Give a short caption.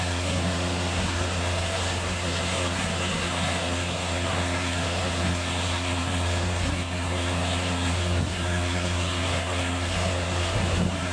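Case IH tractors and a trailed Grimme potato harvester working side by side: a steady low engine drone under the harvester's continuous machinery noise, with a few brief knocks.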